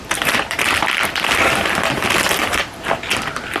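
Foil-lined potato chip bag crinkling and rustling as a hand reaches into it for chips: a busy run of crackly rustles from a moment in until about three seconds in.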